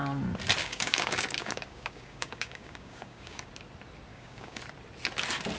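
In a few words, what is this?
plastic bag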